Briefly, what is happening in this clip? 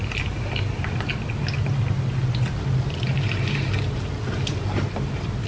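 A man chewing and biting food close to the microphone: smacking and clicks at irregular moments over a steady low hum.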